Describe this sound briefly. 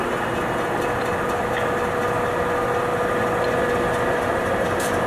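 Enco 14" x 40" engine lathe running under power: a steady mechanical hum with several steady whining tones.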